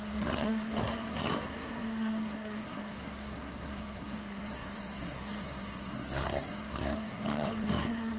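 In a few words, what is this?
truck engine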